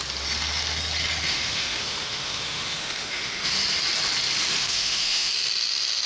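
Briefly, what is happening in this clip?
N-scale model train, a Minitrix class 218 diesel locomotive hauling coaches, running past on the track: its small electric motor whines over the wheels rattling along the rails.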